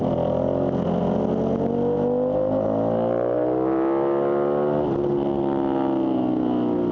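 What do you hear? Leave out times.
Ducati sport bike's L-twin engine under hard riding, heard from on board: it climbs in pitch under throttle and falls back again and again, with several sharp drops as it shifts or closes the throttle for corners.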